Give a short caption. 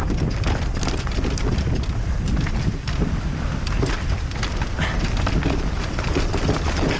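Heavy wind noise on the microphone from a mountain bike descending fast, with the tyres running over a rough dirt singletrack and the bike clattering over bumps throughout.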